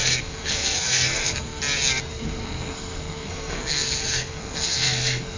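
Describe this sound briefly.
Electric nail file (e-file) running on speed setting five, its sanding band buffing a natural nail in short passes.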